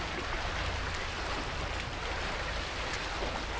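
Wind buffeting the microphone in a steady, gusting rumble, with small waves washing against the jetty's rocks.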